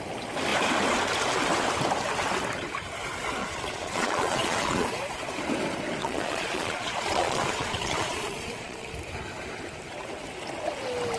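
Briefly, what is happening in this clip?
Small lake waves lapping and washing over rocks and pebbles at the shoreline.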